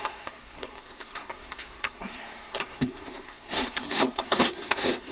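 Wood being worked by hand: scattered knocks on timber, then from about three seconds in a run of quick, rhythmic scraping strokes.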